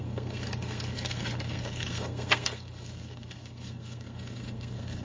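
Paper rustling and crinkling as a sheet of printed paper is handled and cut out with scissors, with small clicks throughout and a sharper click about two and a half seconds in; quieter in the second half.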